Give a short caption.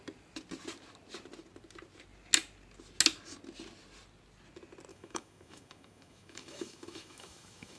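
Scattered sharp plastic clicks and taps as a phone-holder clamp is handled and fitted onto a DJI Phantom 3 Standard remote controller.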